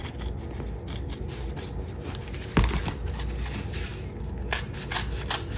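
Scissors snipping through self-adhesive leather repair tape and its paper backing, in a run of short cuts, with one louder thump about two and a half seconds in.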